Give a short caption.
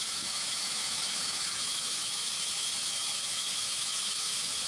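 Sawmill machinery running with a steady, loud, high hiss, with a few faint clicks.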